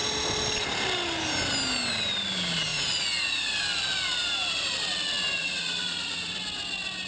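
Electric motor and rotor of a T-Rex 450-clone RC helicopter spooling down on the ground: the steady whine starts dropping in pitch about a second in and keeps falling as the rotor slows.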